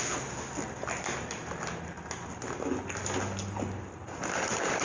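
A plastic chip bag of Flamin' Hot Cheetos crinkling as it is handled close to the microphone, then faint scattered rustles and clicks, growing louder near the end.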